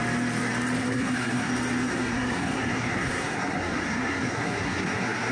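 Vacuum cleaner running steadily on carpet: an even rush of air over a steady motor hum.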